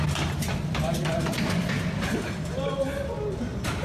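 Wheeled laundry cart rolling fast over a hard hallway floor, a steady low rumble with rattling clicks and knocks, together with running footsteps; the rumble fades in the second half as the cart rolls away.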